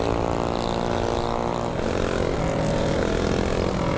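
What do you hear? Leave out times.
Several mini bike engines running together, their pitches rising and falling as riders throttle on and off.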